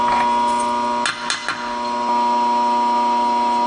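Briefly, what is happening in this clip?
Benchtop drill press running steadily while a twist bit drills a new hole through a metal linkage lever.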